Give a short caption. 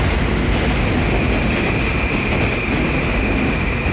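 Metro-North M8 electric multiple-unit train pulling into the station, running loud and steady alongside the platform.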